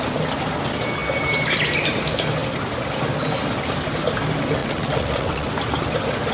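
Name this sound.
ambient noise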